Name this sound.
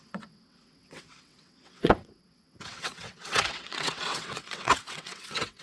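aluminium foil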